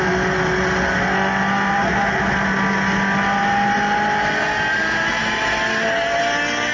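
Race car engines running hard at speed, heard over wind and road noise. The engine note climbs in pitch near the end as a Radical sports-racer comes up alongside.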